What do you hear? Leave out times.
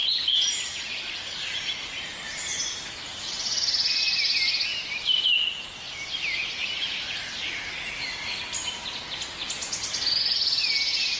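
Woodland songbirds singing.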